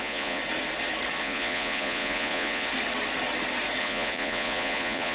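Steady, even hiss of background noise with no clear events in it.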